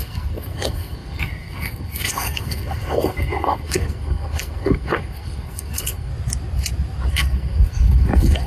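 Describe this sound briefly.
Young macaques biting into and chewing raw cucumber: scattered sharp, crisp crunches and clicks at irregular intervals.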